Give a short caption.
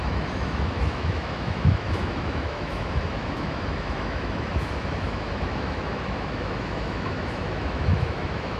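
Chiltern Railways class 165 diesel multiple unit running as it draws away over the station pointwork, a steady noise with a few brief low knocks, mixed with wind on the microphone.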